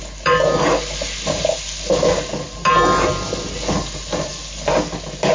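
Wooden spatula stirring sliced onion, garlic and ginger frying in butter in a metal pot: repeated scrapes across the pot bottom over a light sizzle. Twice, about half a second in and about three seconds in, a stroke brings a brief ringing tone.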